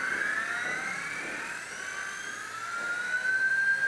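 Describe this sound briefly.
Micro RC helicopter (V922) spooling up on a tabletop.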